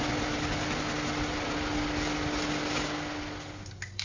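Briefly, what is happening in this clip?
Aerosol spray can hissing in long bursts with short breaks, spraying a finish onto the wood.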